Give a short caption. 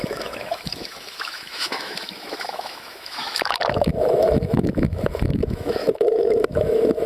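Muffled underwater noise picked up by a camera in a waterproof housing during a freedive: water rushing around the housing.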